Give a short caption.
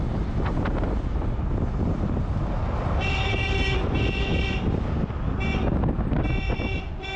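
Road traffic heard from a moving vehicle: a steady low rumble of engine and road noise.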